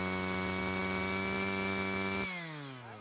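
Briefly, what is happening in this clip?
Small brush cutter engine running, cut by several abrupt silences.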